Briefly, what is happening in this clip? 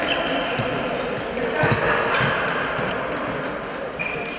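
Futsal match in an indoor sports hall: players' voices and shouts echoing, with the ball thudding off feet and the hard court now and then.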